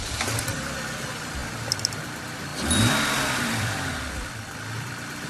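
Car engine running and being revved, its pitch rising and falling, with a louder rev about three seconds in.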